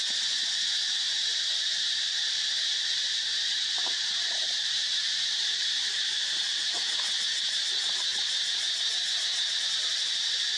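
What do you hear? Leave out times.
Steady insect chorus: a dense, high-pitched buzzing trill that holds at an even level without a break.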